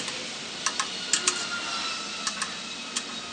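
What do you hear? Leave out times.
Ratchet of a long torque wrench clicking in short runs as the cylinder head bolts of a Jeep 4.0 straight-six are tightened in sequence. There are many sharp clicks throughout, separated by brief pauses.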